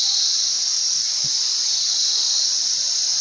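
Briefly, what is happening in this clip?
Dense, steady high-pitched chorus of field insects.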